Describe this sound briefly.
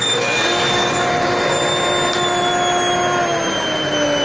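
A few handling clicks.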